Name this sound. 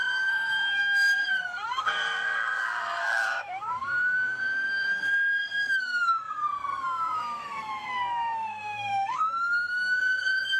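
police siren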